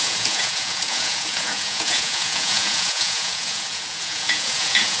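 Chopped okra sizzling as it stir-fries in oil in a kadai, with a metal spatula scraping the pan and giving occasional light clicks.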